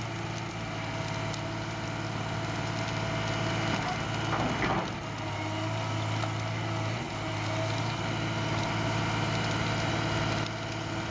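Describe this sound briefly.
Tracked hydraulic excavator's diesel engine running steadily.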